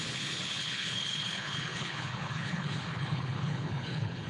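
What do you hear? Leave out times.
Four-engined Boeing 707-type jetliner's engines at take-off power through the take-off roll and lift-off: a loud, heavy low rumble under a high engine whine.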